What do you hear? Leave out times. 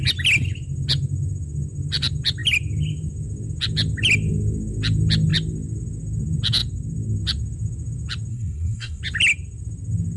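A recording of sooty-headed bulbuls calling busily, used as a lure track to draw in wild bulbuls.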